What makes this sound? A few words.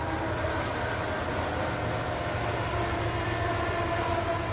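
freight train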